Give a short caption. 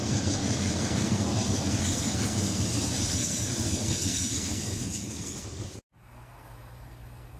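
London Overground Class 378 electric train passing close by on the third-rail DC line.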